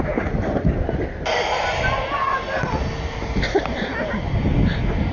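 Open-air din of a bubble football game: faint distant shouts and scattered knocks, with one sharp knock a little after two and a half seconds in.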